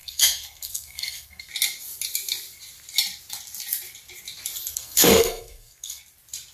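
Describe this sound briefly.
Small clicks, taps and rustles of hands working at a wired wall switch, wrapping electrical tape around the terminals and moving the metal-strapped switches about.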